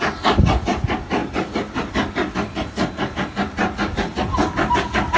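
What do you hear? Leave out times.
Steam locomotive hauling its train, its exhaust chuffing in a fast, even rhythm that grows steadily louder as it draws near.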